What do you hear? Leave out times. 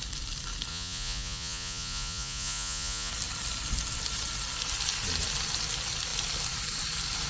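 Sliced meat sizzling steadily on a round slotted yakiniku grill plate over a gas stove, as the fat spatters.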